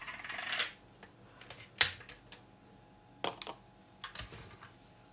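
A few sharp clicks and knocks of plastic kitchenware handled on a countertop as a plastic strainer jug is set down, with a brief rustle at the start. The sharpest click comes a little past one and a half seconds in.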